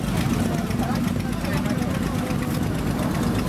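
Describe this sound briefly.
Motorcycle engines running steadily in a dense, continuous low rumble, with people talking over them.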